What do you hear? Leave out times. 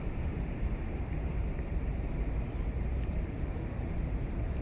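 Steady city traffic noise: a continuous low rumble of road vehicles with no single event standing out.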